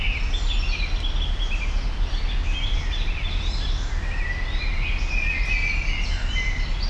04:00 Berlin, Wuhletal - wetland / forest ambience